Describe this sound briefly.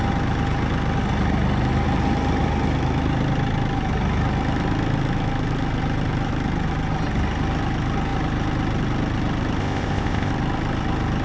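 Tractor engine running steadily.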